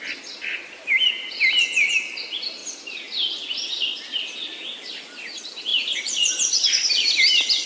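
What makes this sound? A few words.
bird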